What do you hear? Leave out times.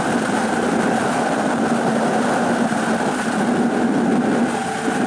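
A car driving along a road, heard from a camera mounted outside on its roof.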